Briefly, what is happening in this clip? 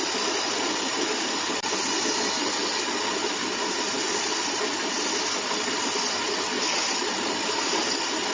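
Wood lathe running while a turning gouge cuts a spinning wooden spindle.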